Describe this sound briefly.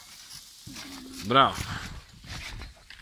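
Children bouncing on a garden trampoline.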